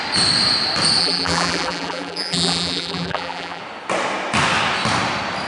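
Basketball bouncing on a hardwood gym floor during shooting practice: about five sharp thumps, each trailing a long echo in the large hall.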